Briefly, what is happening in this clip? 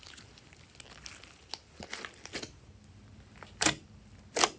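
Glossy slime being stretched, folded and squished by hand, crackling and popping with trapped air.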